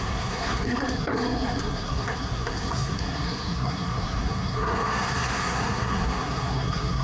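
Insects, crickets or similar, chirring steadily in faint pulsing trills over a steady low hum. A couple of sharp clicks come about half a second in, and a short rush of noise around four and a half seconds in.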